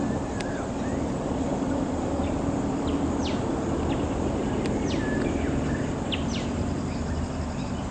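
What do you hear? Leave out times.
Insects droning with a steady high hiss.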